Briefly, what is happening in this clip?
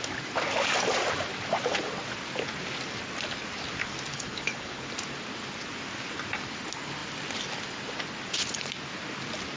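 Water sloshing and splashing in shallow water, with scattered sharp splashes and knocks over steady background noise.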